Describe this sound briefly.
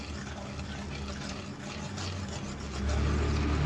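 Steel spoon stirring and scraping thick masala gravy in a non-stick pan.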